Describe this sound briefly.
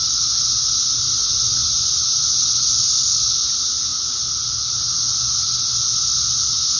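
Dense chorus of Brood X periodical cicadas (17-year cicadas).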